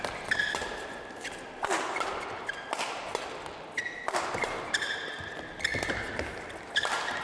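Badminton doubles rally: sharp knocks of rackets hitting the shuttlecock in an irregular exchange, with short high squeaks of court shoes on the mat between shots.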